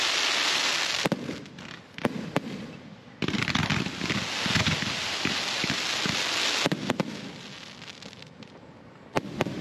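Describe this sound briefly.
Fireworks display: aerial shells bursting with sharp bangs, with long stretches of hissing and dense crackling from fans of ground-fired fireworks.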